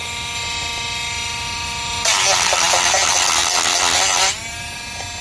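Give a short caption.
Cordless Dremel rotary tool with a sanding wheel grinding old tire glue off an RC car wheel, its pitch wavering under the load.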